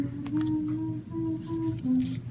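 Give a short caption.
A woman humming a tune with her mouth closed, holding long notes that step up and down in pitch.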